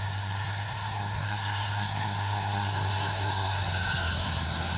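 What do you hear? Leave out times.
Sonalika tractor's diesel engine running steadily as it pulls a rotary tiller through the field, growing louder as it draws near.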